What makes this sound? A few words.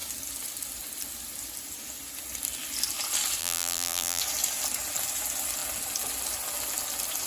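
frying chicken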